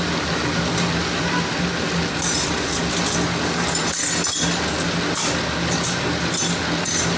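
Two steel ladles clinking against each other in the hand: a string of light metallic clinks, about ten over the second half. Underneath runs the steady low hum of the running press machine.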